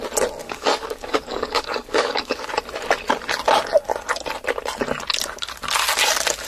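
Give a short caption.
Close-miked eating sounds: crunching bites into crispy fried chicken drumsticks and chewing, with louder bursts of crunching a few times.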